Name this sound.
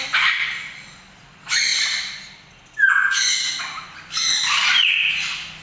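parrot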